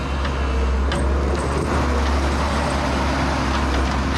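Skid steer engine running steadily while the machine drives through the snow, with a few brief knocks.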